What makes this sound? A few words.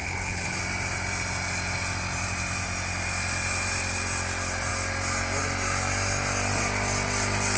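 brush cutter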